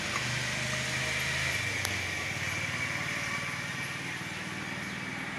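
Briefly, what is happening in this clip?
Steady hum of road traffic, with vehicle engines running and a hiss.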